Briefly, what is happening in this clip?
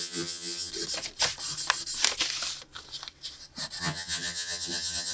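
Quick back-and-forth rubbing strokes of a brush over a pencil sharpener's metal shell as paint is brushed on, a continuous scratchy hiss.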